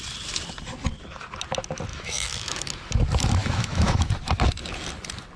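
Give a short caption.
Close handling noise of a camera being moved and gripped: rustling and scattered clicks.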